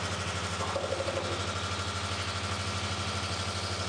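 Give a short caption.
Resistance roll seam welding machine running with a steady, constant low hum while its copper wheel electrode welds the seam of a thin stainless steel water heater inner tank.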